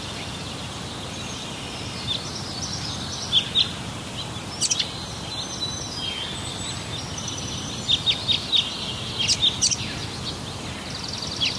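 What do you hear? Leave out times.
Birds calling: many short, sharp chirps, often in quick clusters, scattered throughout over a steady low background rumble.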